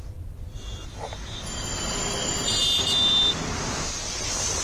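Road traffic noise, a low rumble with a hiss that swells in the middle, with a short high-pitched tone about three seconds in.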